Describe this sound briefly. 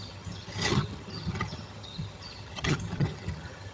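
Digging into a packed earth bank by hand.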